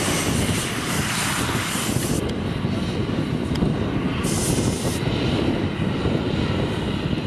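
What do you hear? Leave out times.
An SUV's engine running hard under load as it climbs a loose sand slope, wheels spinning and flinging sand.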